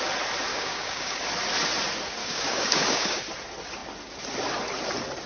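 Small waves lapping and washing on a beach shore, the wash swelling and easing about three times.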